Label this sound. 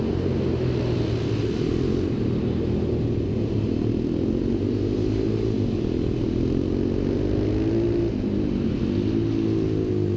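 engine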